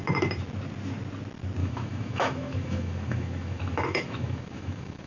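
Metal spoon clinking against a glass bowl while scooping sauce: several separate sharp clinks, the loudest near the middle.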